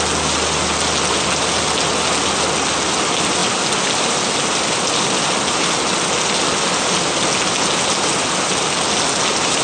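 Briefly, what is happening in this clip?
Steady rain falling on a window pane.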